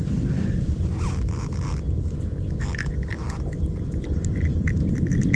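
Small clicks and scratches of hands handling a freshly caught bluegill and working the hook free, busier in the second half, over a steady low rumble of wind on the microphone.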